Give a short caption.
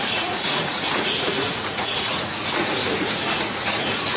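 Automatic biscuit cartoning machine running: a steady mechanical clatter of conveyors and pushers with frequent sharp clicks and knocks over a low hum.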